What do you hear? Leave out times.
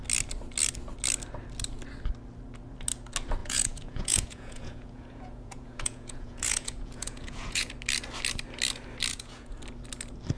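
Hand socket ratchet clicking in runs with short pauses between them as the bolts of a Harley-Davidson Sportster cam cover are backed out.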